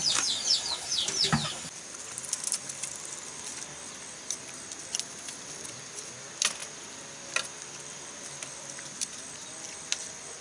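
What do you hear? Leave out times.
Bran tipped from a plastic bucket into a pot of cooked feed.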